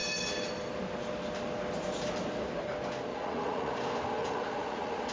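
Sheffield Supertram light-rail vehicle running on its track, heard from inside the driver's cab: a steady running noise with a constant motor hum and occasional clicks. A brief high-pitched tone sounds about a quarter of half a second in.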